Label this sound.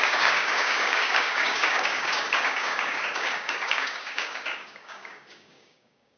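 applause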